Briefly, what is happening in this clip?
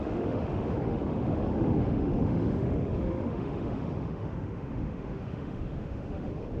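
Surf washing up the beach, swelling and falling back a few times, with wind buffeting the microphone.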